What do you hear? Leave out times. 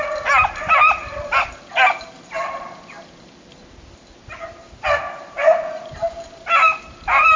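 A pack of beagles baying on a rabbit's scent, several hounds giving voice at once in overlapping drawn-out bays and sharper short yelps.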